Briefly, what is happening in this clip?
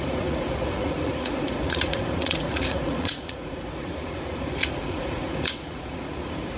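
A .22 LR 1911 pistol, a GSG conversion slide on a KWC airsoft frame, firing single shots in an indoor range booth.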